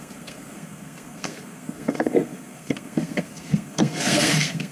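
Pokémon trading cards being handled on a tabletop: a few soft taps and clicks as cards are set down, then a brief dry rustle of cards sliding together about four seconds in.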